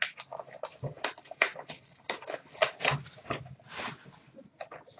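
Cardboard blaster box of hockey cards being torn open and handled, a string of irregular crackles, scrapes and small clicks as the flaps are pulled back and the packs shift inside.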